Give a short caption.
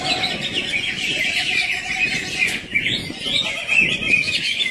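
Many caged cucak ijo (greater green leafbirds) singing at once: a dense, overlapping chorus of rapid high chirps and whistles.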